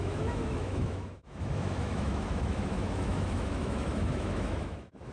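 Steady outdoor noise dominated by wind on the microphone, with faint voices. The sound drops out for a moment about a second in and again near the end, where the clips are cut.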